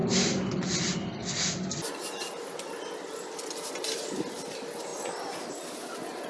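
Short grass-bristle hand broom sweeping dry straw litter across a cement floor: rhythmic swishes about two a second. About one and a half seconds in it turns to quieter sweeping and scraping of the straw into a plastic dustpan, with small ticks.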